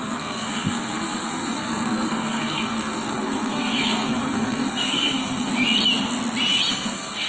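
Steady outdoor insect drone, high-pitched, with a handful of short high chirps in the second half.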